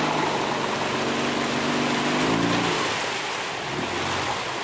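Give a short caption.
Mercury 9.9 tiller outboard motor running the boat along, with wind and water rushing past.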